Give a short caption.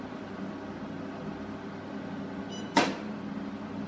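SHR IPL hair-removal machine running with a steady hum.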